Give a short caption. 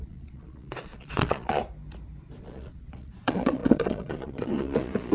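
Hands handling cardboard jewelry boxes: the lid slides off the outer box and the inner presentation box is lifted out and set down.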